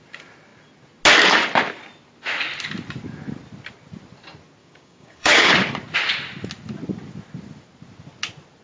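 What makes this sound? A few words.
revolver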